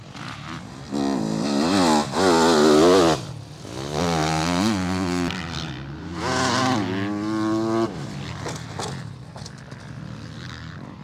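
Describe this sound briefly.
Factory Yamaha YZ250F 250cc four-stroke single-cylinder motocross bike revving hard through the gears. The engine pitch climbs, cuts at each shift and drops again, over and over. It grows loud on close passes and fades as the bike rides away.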